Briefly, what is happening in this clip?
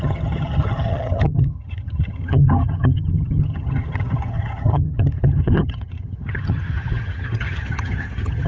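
Water movement heard underwater through a camera housing: an irregular sloshing rumble.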